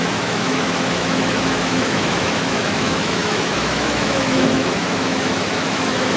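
Steady rushing noise, with the low hum of a walking (spider) excavator's engine running underneath and rising slightly in pitch now and then.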